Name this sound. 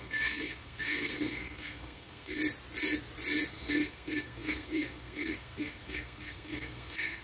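straight razor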